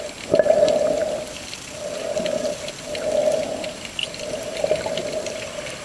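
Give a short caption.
Underwater sound.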